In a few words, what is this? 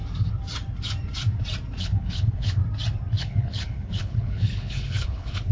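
cloth rubbing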